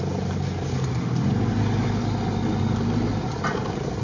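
Engine and running gear of an off-road 4x4 driving slowly over a bumpy dirt track, heard from inside the cabin as a steady low hum with road rumble. A short knock comes near the end.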